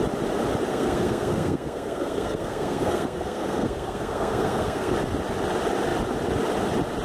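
Steady rushing, buffeting noise of moving air on the microphone.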